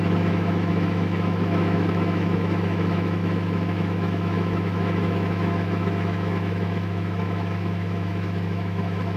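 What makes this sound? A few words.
microwave oven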